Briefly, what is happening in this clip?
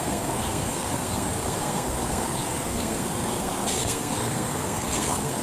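Steady outdoor background hiss, with a few short light knocks and taps scattered through it as cardboard boxes are carried and loaded into a car's hatch.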